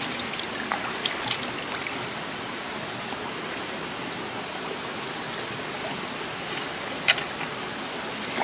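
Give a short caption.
Shallow stream running steadily.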